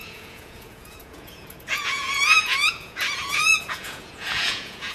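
Sulphur-crested cockatoos squawking: two harsh, wavering calls about two and three seconds in, then a rougher screech near the end.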